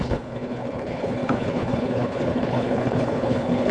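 Steady machine hum with a few faint clicks and light handling sounds as a wet beef middle casing is slid onto a stainless steel sausage stuffer horn.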